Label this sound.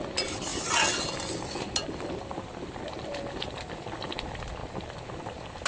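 stirring pot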